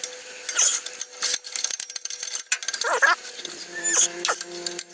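Exhaust flange bolts being undone by hand tool under a ute: irregular light metal clicks and a few short squeaks as the nuts turn on their threads.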